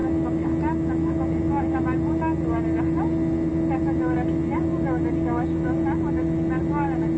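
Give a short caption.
Jet airliner cabin noise heard from a window seat beside the engine in flight: a loud, steady drone with a strong constant hum. Faint voices run under it for much of the time.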